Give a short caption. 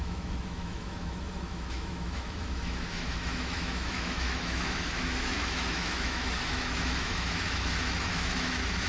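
Steady low rumble and hiss of an electric arc furnace shop, heard from inside the overhead crane cab while the freshly charged scrap burns in the open furnace.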